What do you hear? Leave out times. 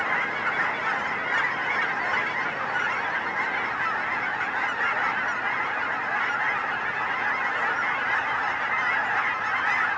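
A large flock of geese honking as they circle overhead: a dense, steady chorus of many overlapping calls with no break.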